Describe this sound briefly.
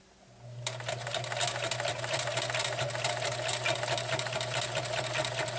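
Vintage Kenmore model 1941 convertible sewing machine stitching through five layers of thick denim.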